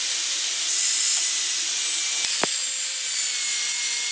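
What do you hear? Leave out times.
Angle grinder with a thin cut-off wheel cutting through a stack of thin metal strips.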